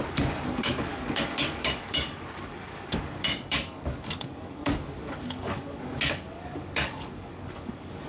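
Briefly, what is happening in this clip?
Chinese cleaver chopping through a cooked chicken onto a thick wooden chopping block: a run of sharp, irregular chops and knocks, a few much louder strikes among lighter taps.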